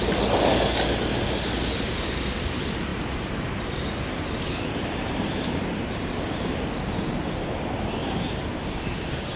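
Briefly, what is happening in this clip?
Distant brushless-motor RC car running on grass.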